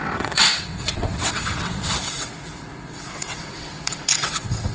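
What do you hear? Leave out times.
Hole-punched mini refill paper rustling and sliding as the sheets are handled and fitted onto the clear plastic rings of a five-ring mini binder, with several sharp clicks from the binder.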